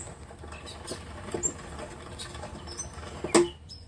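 The crank, roller chain and sprockets of an early-1980s Ertl John Deere 520 pedal tractor, turned by hand, giving scattered light clicks and short squeaks. The cranking stops with a louder knock about three and a half seconds in.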